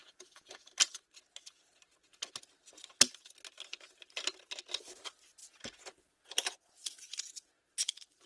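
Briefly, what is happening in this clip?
Handling noises of a restored steel Tonka toy bulldozer: irregular clicks, taps and knocks of the metal body and rubber tracks under gloved hands.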